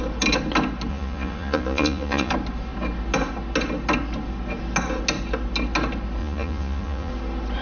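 Ratchet wrench clicking in irregular runs as a coil-spring compressor's threaded rod is loosened on a front suspension, over a steady low hum.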